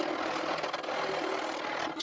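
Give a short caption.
A gouge cutting into a spinning spalted ash bowl blank on a wood lathe: a steady scraping cut as shavings come off.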